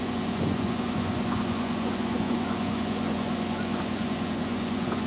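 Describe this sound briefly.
An engine idling steadily, a constant low hum under a heavy hiss, with a few faint knocks.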